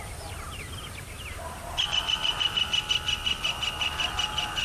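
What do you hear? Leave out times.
Birds calling over a steady low rumble.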